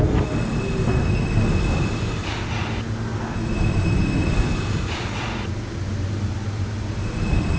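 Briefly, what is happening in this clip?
New York City subway train running on the rails, with wheel squeal coming and going over the steady rumble.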